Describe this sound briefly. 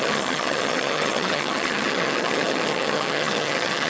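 Eurocopter EC130 helicopter with a Fenestron tail rotor flying a low pass close by. Its rotors and turboshaft engine make a loud, steady noise with high whining tones running through it.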